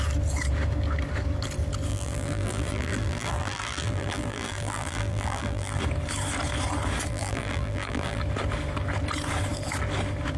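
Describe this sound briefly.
Close-miked chewing and crunching of powdery freezer frost: a dense, irregular run of crisp crackles over a steady low hum.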